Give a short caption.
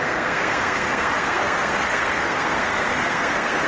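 A steady, unbroken rush of water at an even level throughout.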